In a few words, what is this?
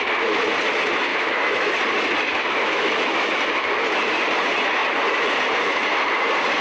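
train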